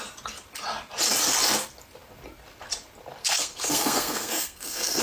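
A person slurping noodles from a bowl: a series of noisy, wet slurps, the longest and loudest about a second in, with a few more near the end.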